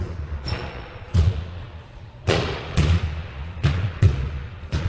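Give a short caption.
Basketballs bouncing on a hardwood gym floor in an irregular dribbling rhythm, each bounce echoing around the large hall.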